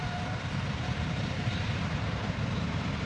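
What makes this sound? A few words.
jet engine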